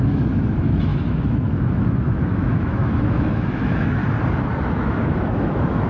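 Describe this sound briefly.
Freight train cars rolling across a steel truss railway bridge: a steady low rumble with no clear rhythm.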